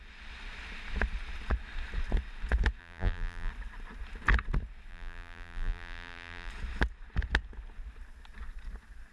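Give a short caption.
Wind buffeting the microphone of a camera riding a mountain bike fast down a rough dirt singletrack, a steady low rumble under sharp knocks and rattles from the bike jolting over the trail.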